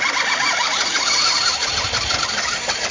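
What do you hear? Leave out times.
Nikko RC Hummer toy truck's small electric motor and plastic gearbox whining as it drives over grass, the whine rising and falling in pitch as it speeds up and slows.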